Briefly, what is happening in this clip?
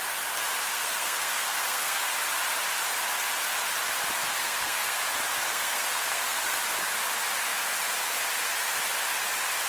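Torrential rain pouring onto a paved street.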